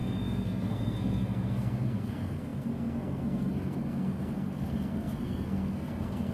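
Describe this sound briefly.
Scania DC09 five-cylinder diesel of a Scania K250UB city bus heard from inside the cabin while driving, its note climbing and dropping back several times.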